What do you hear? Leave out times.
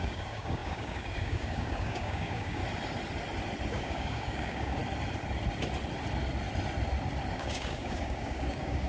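Boat motor running steadily on open water, a continuous low rumble with water and wind noise.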